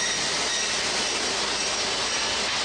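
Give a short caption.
Abaco SVL100 stone vacuum lifter running with a steady, loud rushing hiss of air while its suction pads grip a stone slab.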